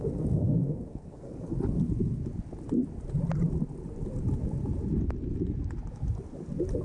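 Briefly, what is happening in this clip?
Muffled underwater rumble of water washing against a camera held below the surface as a snorkeler swims, swelling and fading unevenly, with a few faint clicks.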